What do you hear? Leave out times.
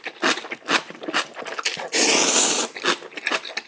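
A person slurping instant ramen noodles out of spicy broth, with wet chewing and lip-smacking clicks in between.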